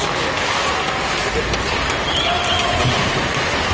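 Ice hockey arena ambience: scattered spectator chatter over a steady background hum of the crowd, with a few sharp clicks of sticks and puck on the ice.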